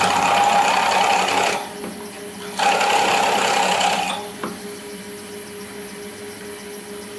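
Milling machine spindle running with a twist drill cutting into a metal block held in the vise: two pecks of drilling, each a second or two of harsh cutting noise with a whine. Between and after the pecks the drill is clear of the work and only the spindle's steady running hum remains.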